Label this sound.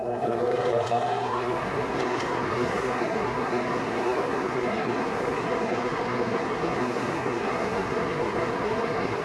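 gas furnace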